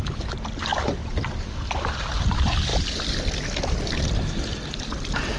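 An 8-foot cast net being hauled hand over hand out of the water, with water streaming and dripping off the mesh in a patter of small splashes.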